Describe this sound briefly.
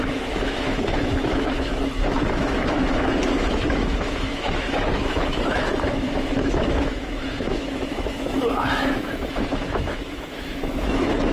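Mountain bike riding fast down a dirt singletrack: constant tyre noise and wind over the microphone, with the bike clattering and rattling over bumps and roots, and a steady hum underneath.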